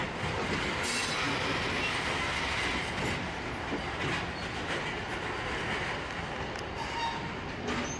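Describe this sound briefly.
Loaded covered hopper cars of a freight train rolling past, their steel wheels clacking over rail joints.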